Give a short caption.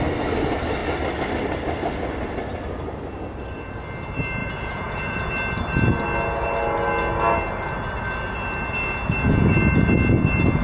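Passenger train horn sounding long blasts.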